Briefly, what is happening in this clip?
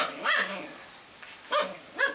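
Belgian Malinois puppy barking at its own reflection in a mirror: about six short, high-pitched barks in quick groups.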